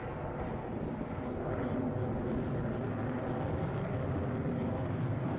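F/A-18 fighter jet's engines running, a continuous jet noise that grows a little louder about two seconds in.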